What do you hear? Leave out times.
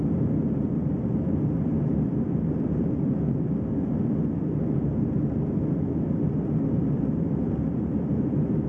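Steady cabin noise of an Airbus A319 in flight, the drone of its engines and the rush of air heard through the fuselage, with a faint steady hum.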